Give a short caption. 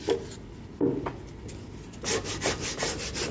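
Sandpaper rubbed by hand over the edges of pine boards in quick back-and-forth strokes, a dry rasping scrape.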